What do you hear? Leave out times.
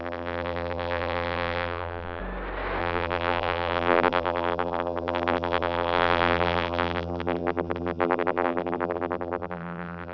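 Turnigy Aerodrive SK3 1500kv brushless outrunner motor and propeller of a Bixler 3 electric RC plane whining in flight, its pitch rising and falling with the throttle, under a heavy rush of wind noise.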